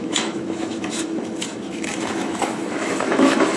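Paper pages of a newsletter in a binder being handled and turned, rustling, with one sharp snap of paper less than half a second in. A faint steady hum runs underneath.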